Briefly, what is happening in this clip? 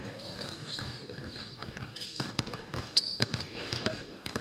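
Basketball bouncing on a hardwood gym floor during dribbling drills: irregular thuds throughout, with people talking in the background.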